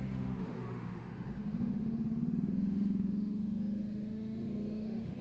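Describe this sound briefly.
Street traffic.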